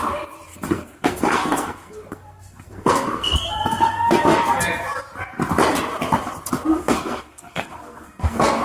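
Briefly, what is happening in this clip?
Tennis rally on an indoor hard court.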